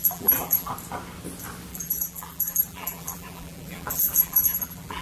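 A husky nosing and snuffling at a person's hand, with soft dog whimpers and short clusters of light, high jingling.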